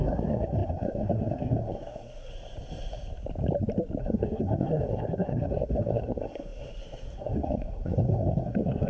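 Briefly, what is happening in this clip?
Scuba diver breathing through a regulator underwater.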